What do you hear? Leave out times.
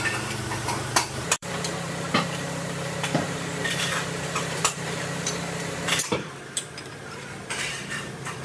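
Thin steel tubes clinking and clanking against each other and a steel jig as they are handled and worked.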